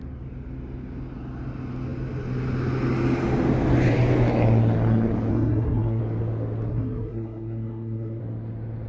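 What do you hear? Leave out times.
Motorway traffic passing.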